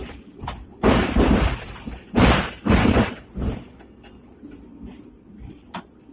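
Moving Hong Kong double-deck tram heard from the driver's cab: two loud clattering, banging bursts of the car body and running gear, one starting about half a second in and the next a second later, among lighter knocks.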